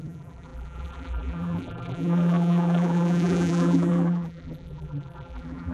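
A 2007 Toyota RAV4's 2GR-FE V6, fitted with Cherry Bomb glass-pack mufflers, drives past under acceleration. The engine note climbs in pitch about a second in and is loudest for a couple of seconds. It then drops in pitch and fades as the car goes by.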